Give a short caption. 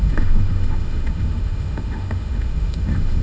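Low wind rumble on the microphone, with scattered clicks and knocks from gear being handled on the kayak.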